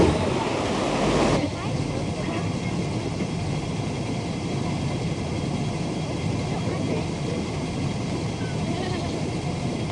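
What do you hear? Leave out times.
A ski boat's engine running hard while towing two skiers, with water rushing behind it.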